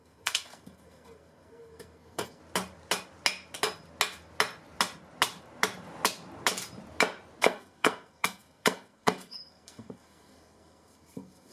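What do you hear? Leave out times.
Carving axe hewing a wooden spoon blank held upright on a chopping block.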